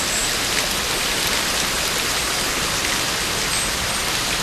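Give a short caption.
Steady rain-like hiss, even and unchanging.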